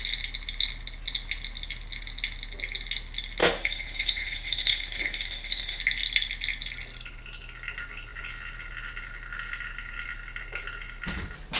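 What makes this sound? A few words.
pouring water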